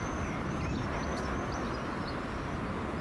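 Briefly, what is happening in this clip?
Distant electric-locomotive-hauled train running on the line, a steady rumble, with small birds chirping again and again throughout.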